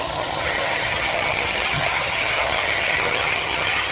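Model train of Pullman coaches rolling along garden railway track: a steady rolling noise of wheels on rail, with a single low thump about one and a half seconds in.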